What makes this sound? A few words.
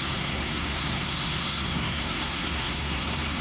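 angle grinder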